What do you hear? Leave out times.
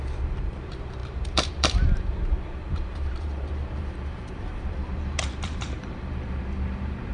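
Steady low rumble of wind on the microphone, broken by sharp cracks of airsoft gunfire.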